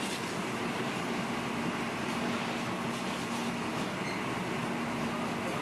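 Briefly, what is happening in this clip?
Steady loud machinery din of a working bakery, with a faint hum that comes and goes and a few light knocks and clatters.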